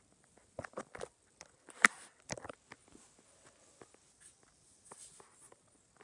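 Scattered rustles and light knocks from a handheld phone being moved and handled close to its microphone, with one sharp knock about one and a half seconds in.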